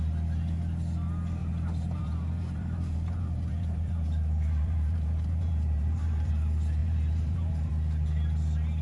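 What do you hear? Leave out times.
Jeep Wrangler TJ engine running at a steady pace as heard from inside the cab while crawling up a dirt trail.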